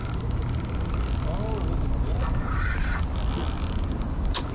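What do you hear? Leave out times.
Steady high-pitched drone of insects over a low background rumble.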